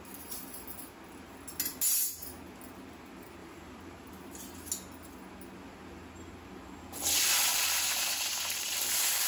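Sliced shallots tipped into hot sesame oil in a steel kadai, breaking into a loud, steady sizzle about six and a half seconds in. Before that there is a quiet hiss with a couple of short clinks.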